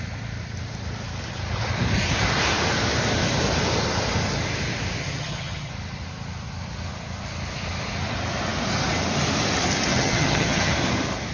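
Small sea waves breaking and washing up the sand, swelling twice, with wind rumbling on the microphone.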